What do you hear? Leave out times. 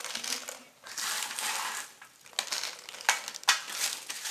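Newspaper crinkling in repeated bursts as a hand scoops dried vathal pieces off it and drops them into a plastic jar.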